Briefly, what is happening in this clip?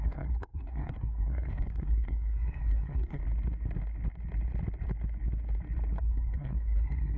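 Mountain bike riding fast over a rough forest trail, heard from a camera carried on the ride: a loud, continuous rumble of wind on the microphone mixed with constant rattling and knocking from the bumpy ground.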